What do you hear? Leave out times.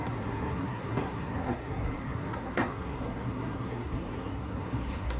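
Wooden spoon knocking lightly against an aluminium cooking pot as chicken masala is spooned onto a layer of rice.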